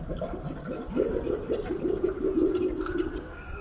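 Water gurgling and sloshing inside a terracotta pot held close to a microphone, irregular and thickening from about a second in, then fading just before the end.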